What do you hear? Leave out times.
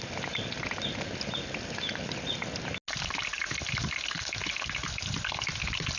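Hot oil sizzling and crackling around whole small birds deep-frying in a clay pot, a dense run of small pops over a steady hiss.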